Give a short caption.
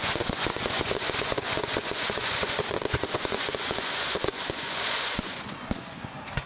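Fireworks aerial shells bursting into crackling gold stars: a dense, rapid crackle over a hiss.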